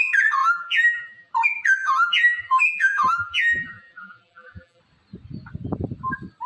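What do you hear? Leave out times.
Straw-headed bulbul (cucak rowo) singing in full voice.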